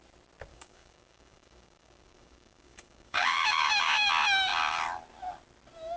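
A person screaming: a loud, shrill, wavering cry that starts a little past halfway and lasts about two seconds.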